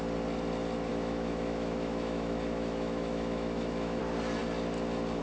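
Steady electrical mains hum with a buzzy edge, the background noise of the recording's microphone chain, running unchanged.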